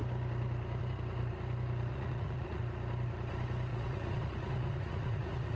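Motorcycle engine idling steadily, a loud low hum that wavers evenly.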